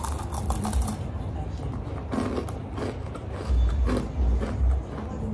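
Eating a crumbly baked cookie close to the microphone: crisp crackling crunches as it is broken and chewed, with dull low thuds that are loudest from about four seconds in.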